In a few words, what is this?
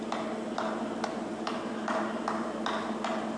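clicks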